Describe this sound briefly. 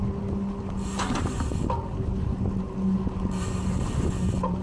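Wind rushing over the microphone of a moving bicycle, with a steady low hum that slowly falls in pitch.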